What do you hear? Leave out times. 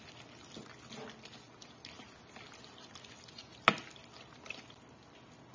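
Metal fork stirring raw chicken skins in egg and marinade in a plastic bowl.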